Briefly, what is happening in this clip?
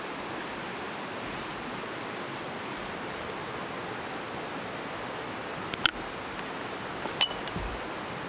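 Steady rush of a river flowing, with a few scattered sharp clicks.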